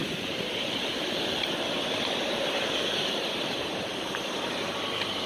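Steady outdoor city background noise: a hiss of wind and distant traffic, with a few faint clicks.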